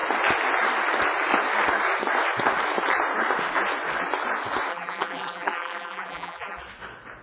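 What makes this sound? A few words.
applause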